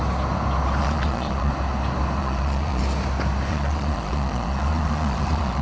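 Steady low drone of the electric blower fan that keeps a large inflatable cat figure inflated, running without change; a few faint light taps in the first half.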